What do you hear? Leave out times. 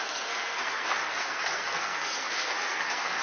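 Audience applauding steadily.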